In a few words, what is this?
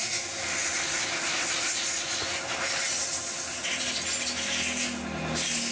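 machine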